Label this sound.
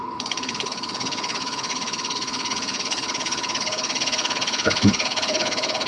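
wood lathe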